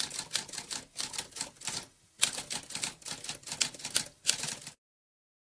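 Typewriter typing: rapid keystrokes, about five a second, with a short pause about halfway through, then stopping abruptly about four and a half seconds in.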